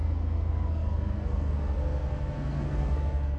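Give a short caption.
Dump truck and end-dump trailer creeping along a gravel road while tailgate-spreading crushed stone.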